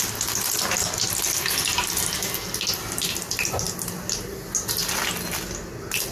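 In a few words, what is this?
frying oil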